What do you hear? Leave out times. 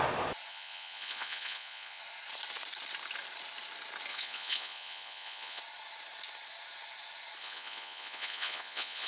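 Wallpaper steamer hissing steadily as it steams old wallpaper off a wall, with scattered scrapes and clicks of a scraper and peeling paper over it.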